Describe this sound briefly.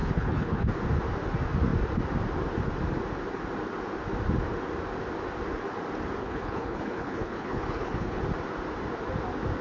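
Steady background hum and hiss of room noise, of the kind a running fan makes, with a few soft low thumps scattered through.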